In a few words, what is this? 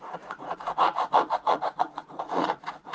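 scratch art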